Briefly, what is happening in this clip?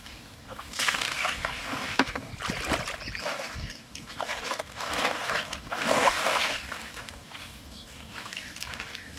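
Shallow muddy paddy water splashing and sloshing as hands dig and grope through it, in irregular bursts.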